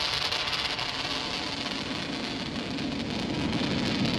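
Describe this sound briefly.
Falcon 9 Block 5 first stage's nine Merlin 1D engines during ascent, heard as a steady rushing rumble.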